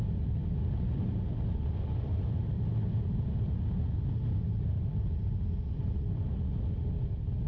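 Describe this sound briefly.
Steady low rumble of wind and engine from a 1984 Honda VF500F Interceptor, a 498cc V4 motorcycle, cruising at freeway speed.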